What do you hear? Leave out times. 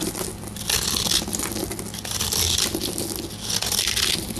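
A snap-off utility knife blade carving a bar of dry soap: repeated scraping strokes as slices and shavings are pared off.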